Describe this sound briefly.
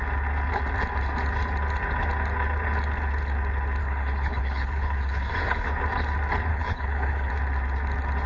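Polaris RZR side-by-side's engine running steadily as it drives along a dirt road, a constant heavy drone with no change in speed.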